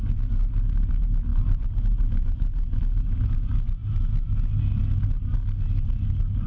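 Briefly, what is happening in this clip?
A vehicle driving steadily along a dirt road: a continuous low rumble of engine, tyres on the packed dirt surface and wind on a vehicle-mounted camera.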